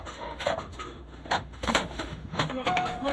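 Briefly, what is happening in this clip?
A dozen or so irregular sharp knocks and clatters.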